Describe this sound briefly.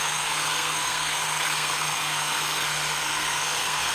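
Electric angle grinder with its wheel against the steel head of an antique hatchet, grinding off rust and pitting. It runs with a steady high whine.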